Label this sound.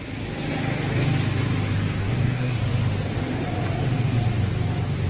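vehicle engine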